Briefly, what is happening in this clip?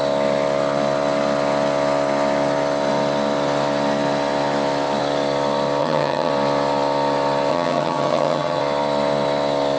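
Mariner 2.5 hp single-cylinder two-stroke outboard motor running steadily under way, a buzzy engine note.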